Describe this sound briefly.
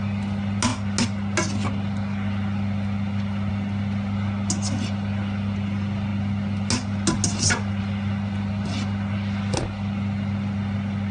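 Serving utensils clicking and scraping against a nonstick wok and a serving bowl as creamy pasta with chicken and mushrooms is lifted out.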